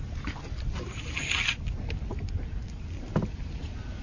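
Small handling sounds in a wooden boat over a low rumble: a short rustle about a second in, a few light clicks, and a single hollow knock a little over three seconds in.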